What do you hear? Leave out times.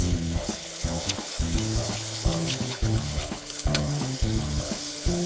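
Braised pig's trotters sizzling in a frying pan as their gelatinous cooking liquid heats up.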